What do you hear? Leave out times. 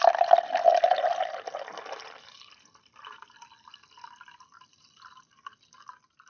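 Milk pouring into a tall glass.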